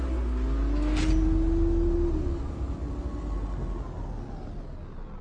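Motorboat engine running with a deep rumble, its pitch rising slowly as it speeds up, with a short sharp hiss about a second in. It then fades out gradually toward the end.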